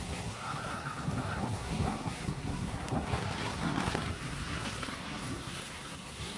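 Wind buffeting the microphone on the deck of a schooner under sail, over the rush of water past the hull.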